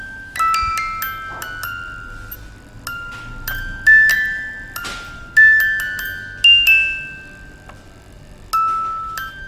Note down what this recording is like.
17.11.2008 15:00 zigarettendose, anzünder, spieluhr (dr. schiwago), plastik, versteckt in einem buchimitat von goethes "leiden des jungen w."